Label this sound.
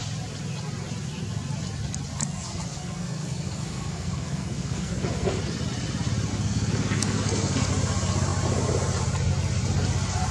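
motor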